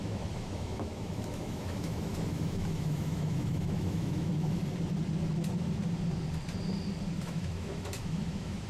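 Passenger train running, heard from inside the carriage: a steady low rumble of wheels on the rails, a little louder through the middle, with a few sharp clicks.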